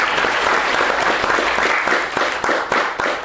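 Audience applauding, dense clapping that thins out in the last second and stops near the end.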